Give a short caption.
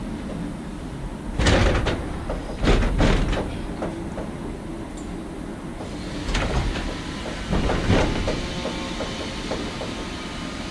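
Funicular car running uphill on its track.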